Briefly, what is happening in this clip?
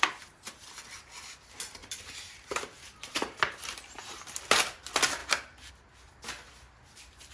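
Scissors snipping through packing material, and foam packing wrap being pulled and crinkled off a new bike. The sound is a string of sharp clicks and short rustles at uneven intervals.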